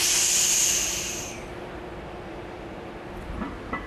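A loud, long hiss that fades out about one and a half seconds in: a forceful breath through the teeth as a lifter braces under a heavy loaded squat bar.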